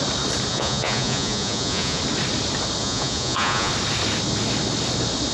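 Steady chirring of insects, with two sharp clicks about half a second in and a third, slightly ringing click about two-thirds of the way through.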